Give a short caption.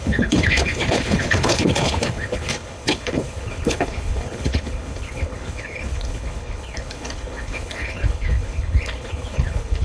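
A duck splashing and moving in a shallow stock-tank pond.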